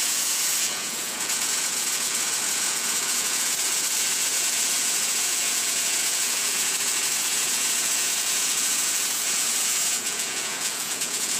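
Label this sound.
motorcycle engines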